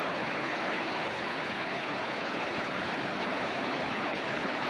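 Ocean surf washing and breaking in the shallows: a steady, unbroken rush of noise.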